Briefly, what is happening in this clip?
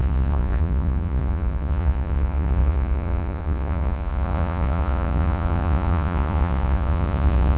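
Honda CBR500R parallel-twin engine running at road speed, heard from the rider's seat under a steady rush of wind and road noise.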